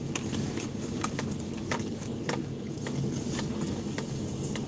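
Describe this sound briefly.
Inside a moving 2010 Subaru Forester: the steady low hum of the engine and tyres at low speed.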